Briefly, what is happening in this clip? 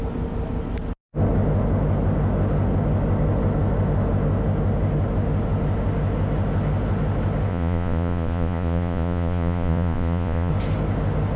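Sri Lanka Railways Class M6 diesel locomotive engine idling steadily, with an even, rapid low throb.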